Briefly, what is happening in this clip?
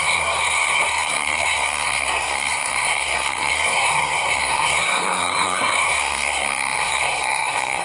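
A tricopter's three electric motors and propellers whirring loud and close, heard from on board the craft.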